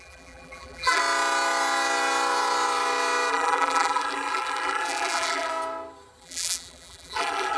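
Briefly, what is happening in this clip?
Diesel freight locomotive air horn sounding the grade-crossing signal at close range: a long blast, a few short ones.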